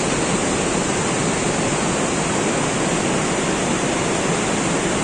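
Steady rushing noise at an even level, with no distinct events.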